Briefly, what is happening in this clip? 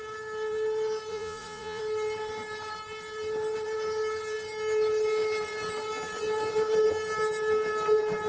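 Axle of a moving-axle ox cart singing as the wheels turn: one sustained high squealing tone with strong overtones, swelling and fading in loudness.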